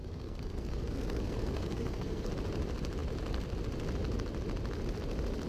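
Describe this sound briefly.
Wind rushing over a GoPro camera's microphone during a skydiver's descent under parachute.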